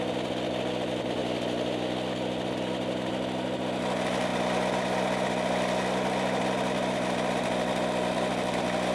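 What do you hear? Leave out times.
Camera drone's motors and propellers humming steadily in flight: several constant tones under a hiss that softens briefly a few times.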